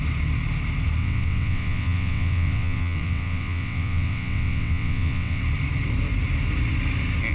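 Motorcycle engines idling in stop-and-go traffic, a low steady rumble, the nearest being the camera bike's Suzuki Hayabusa inline-four. A brief knock near the end.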